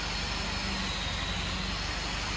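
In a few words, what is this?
machinery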